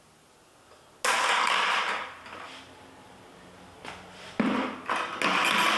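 A weighted plastic bucket crashes onto a concrete floor about a second in, when the 12-pound-test monofilament line holding it breaks, its contents clattering for about a second. A second loud knock and clatter follows as the bucket is set down on the concrete again.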